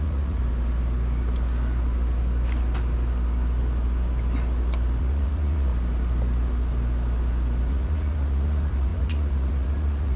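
A steady low mechanical hum, like a running motor, with a few faint light clicks.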